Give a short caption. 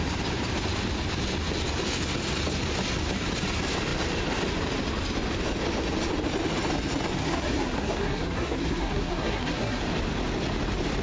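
Freight cars of a passing manifest train (tank cars, covered hoppers, a centerbeam flatcar) rolling by close, their steel wheels running on the rails in a steady, even noise.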